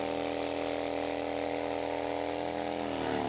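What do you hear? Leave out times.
A 2008 Harley-Davidson V-twin engine is held at high revs in a burnout, with the rear tyre spinning against the ground.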